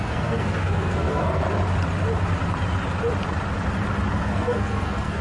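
A car going by on the street, heard as a steady low engine and road hum, with a few faint, short barks from a distant dog.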